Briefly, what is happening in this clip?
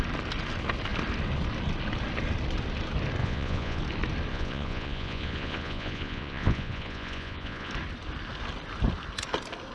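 Mountain bike riding along a trail.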